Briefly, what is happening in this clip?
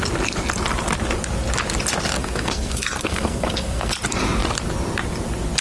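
Crunchy Harvest Snaps baked snack crisps being chewed close to a microphone, with a steady run of irregular crunches and crackles.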